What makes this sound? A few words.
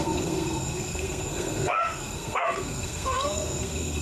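dog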